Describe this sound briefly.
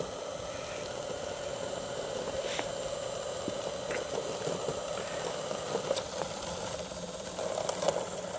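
Radio-controlled 6x6 model snowblower running, its small electric motors giving a steady hum that grows slightly louder, with light rattling and a scattered handful of sharp clicks as it blows snow.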